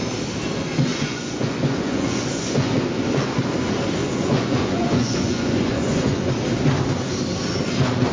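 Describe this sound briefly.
Container freight train's loaded flatcars rolling steadily past on the rails, with brief high-pitched wheel squeals now and then.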